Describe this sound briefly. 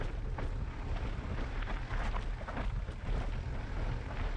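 Wind rumbling on the microphone over a constant clatter of knocks and rattles from a mountain bike riding fast over rough trail.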